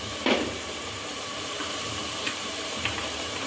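Cooking oil added to a hot aluminium pot of raw chicken pieces, sizzling faintly. There is a sharp click about half a second in and a few lighter clicks later.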